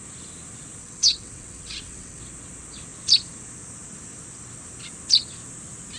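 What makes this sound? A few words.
sparrow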